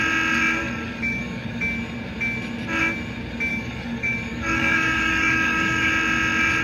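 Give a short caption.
Diesel locomotive air horn and bell from a sound-equipped HO-scale model of a Burlington passenger diesel.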